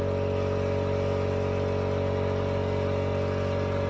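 Steady, even hum of a motor running continuously, with no change in speed or load.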